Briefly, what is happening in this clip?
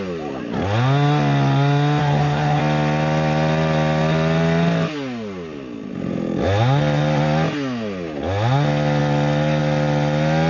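Alpina A510 two-stroke petrol chainsaw cutting logs.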